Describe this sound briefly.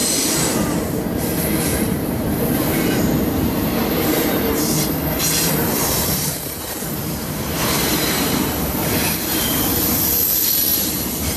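A double-stack intermodal container freight train passing close by: a steady loud rumble and clatter of steel wheels on the rails. A high, thin wheel squeal comes and goes.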